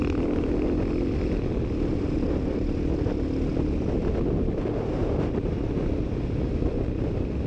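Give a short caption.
A supermoto's engine running at road speed, heavily mixed with wind rush on the microphone.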